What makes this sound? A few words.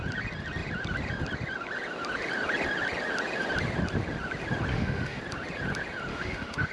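fishing reel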